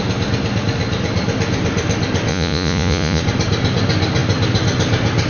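A steady, low mechanical hum of an engine or motor running evenly at a constant speed.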